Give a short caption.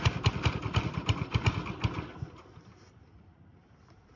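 Diesel engine on a David Bradley walk-behind tractor being cold-started.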